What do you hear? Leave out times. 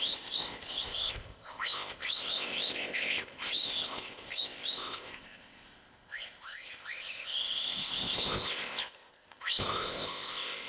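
Arrma Big Rock RC monster truck's electric motor whining, its pitch rising and falling over and over as the truck accelerates and lets off, with short breaks between runs.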